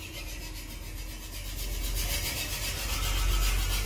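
Handling noise from a hand-held camera being moved: a rubbing, rasping hiss over a low rumble, growing steadily louder.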